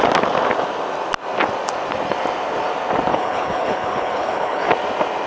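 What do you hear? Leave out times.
Wind buffeting and crackling on the microphone of a camera riding on a moving scooter, over a faint steady engine hum.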